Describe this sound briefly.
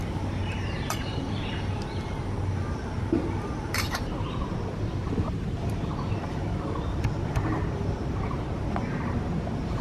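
A few sharp clinks of stainless steel plates and bowls being handled and set down.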